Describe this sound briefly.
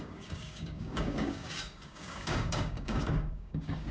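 Electric random orbital sander running steadily on aluminium spar pieces, sanding two cut ends flush.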